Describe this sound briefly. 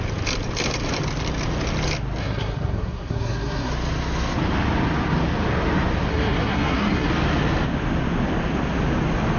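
Motorbike engine running steadily while riding along a road.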